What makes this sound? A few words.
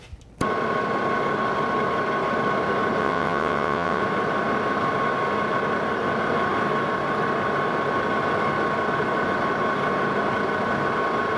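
metal lathe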